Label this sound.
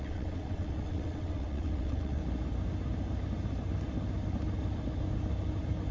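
aircraft engine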